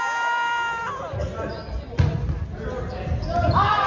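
A volleyball bouncing on a hardwood gym floor with sharp knocks, echoing in the hall, one sharp smack about two seconds in. Before it, a long held high note ends about a second in, and a voice calls out near the end.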